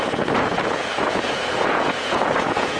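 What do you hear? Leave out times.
BMW F800GS motorcycle's parallel-twin engine running steadily while riding along a dirt track, heard from the rider's helmet, mixed with a steady rush of wind and road noise.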